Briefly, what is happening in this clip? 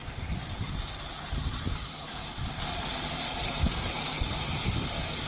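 Electric soy milk grinder running steadily with its stones set to the tightest gap, so the soybeans barely feed and the motor runs under load, while soy milk splashes from the spout onto a drain grate.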